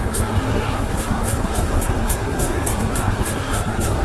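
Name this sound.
safety razor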